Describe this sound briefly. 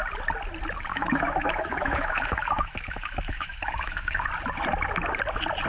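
Fast creek water rushing and gurgling, heard through a camera held underwater.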